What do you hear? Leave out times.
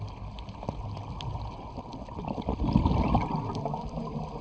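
Underwater recording of a scuba diver breathing.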